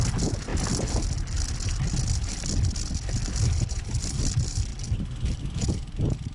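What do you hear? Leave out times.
Footsteps of a person walking outdoors, under a low, gusty rumble of wind buffeting the camera's microphone.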